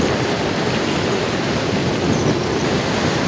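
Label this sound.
wind noise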